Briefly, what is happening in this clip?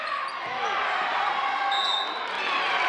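Spectators and players shouting over one another while a basketball bounces on a gym's wooden floor.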